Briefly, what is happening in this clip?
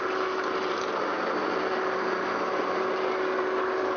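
Immersion blender running steadily as it purées cooked broccoli and potato soup in a steel pot: a continuous motor whir over churning liquid.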